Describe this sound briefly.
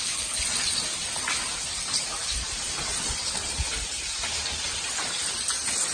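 A small waterfall running down a stone wall, trickling and splashing steadily, with faint drips.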